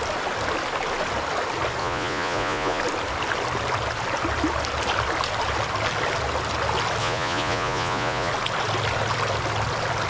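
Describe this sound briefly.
Shallow stream running steadily, with water sloshing and swirling as a gold pan is worked in the current.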